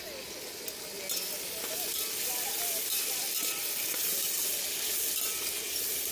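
Chopped vegetables sizzling as they fry in a steel pot over a camp stove, the first stage of a vegetable pulao, while a slotted steel spoon stirs them, scraping and clicking against the pot.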